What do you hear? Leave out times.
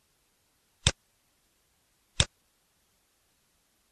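Computer mouse button clicking.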